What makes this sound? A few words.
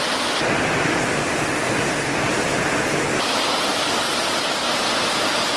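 water spray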